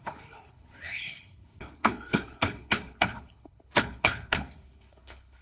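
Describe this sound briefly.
Sharp metal knocks in quick runs of several blows, as a hoverboard hub motor clamped by its axle in a bench vise is knocked apart, the wheel shell being driven off the copper-wound stator.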